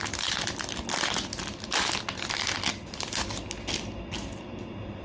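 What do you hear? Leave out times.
A Pokémon booster pack's foil wrapper crinkling as it is handled and torn open.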